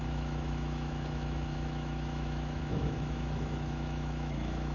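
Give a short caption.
Gasoline engine of a hydraulic log splitter running steadily. Its note dips briefly a few times as the ram splits logs, and there are a couple of knocks of wood.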